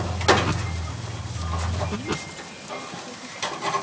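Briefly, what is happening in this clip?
Goat doe giving a few short calls while she tends her newborn kid in the straw, just after kidding.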